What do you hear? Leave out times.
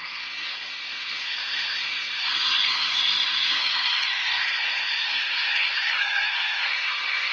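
Corded electric drill driving a hole saw through a pressure-treated pine board.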